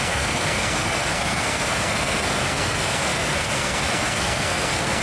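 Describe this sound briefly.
Wide cascading waterfall pouring over stepped rock ledges into a pool, a steady rushing roar of falling water.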